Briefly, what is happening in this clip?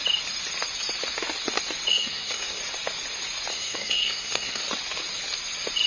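Night forest ambience: insects keeping up a steady high chorus.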